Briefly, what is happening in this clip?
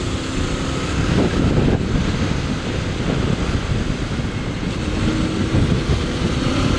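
Motorcycle engine ticking over.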